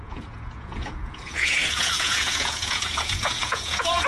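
Water gushing out of a plastic downpipe and splashing, starting suddenly about one and a half seconds in and running on loudly.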